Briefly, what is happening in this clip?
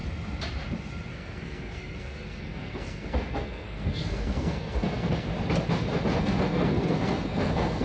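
Running sound inside a JR Kyushu 811 series electric multiple unit motor car under way.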